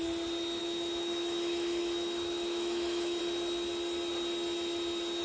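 Sun Joe electric pressure washer running under load, its motor and pump giving a steady whine over the hiss of the soap nozzle spraying a mist of soap onto a car wheel.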